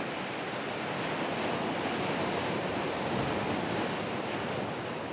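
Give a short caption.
Ocean surf breaking and washing over shoreline rocks: a loud, steady rush of water without let-up.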